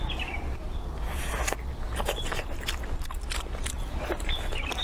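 A person eating close to the microphone: biting and chewing food, with many short sharp clicks and smacks throughout.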